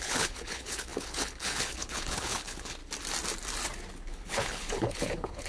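Plastic wrapping crinkling and rustling in the hands as a liquid CPU cooler's radiator and tubes are unwrapped, in irregular rustles with a few light handling knocks about four and a half seconds in.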